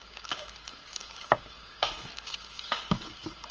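Plastic-gloved hand mixing sliced lemongrass and lime leaves in a stainless steel bowl: faint rustling with a few sharp clicks and knocks against the bowl.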